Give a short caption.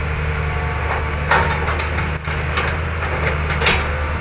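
Fiat Hitachi 200.3 excavator's diesel engine running steadily, with a few sharp knocks from the machine as it works the bucket in the soil. Three of the knocks are louder than the rest.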